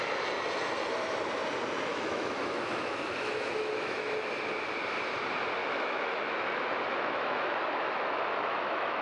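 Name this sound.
jet airliner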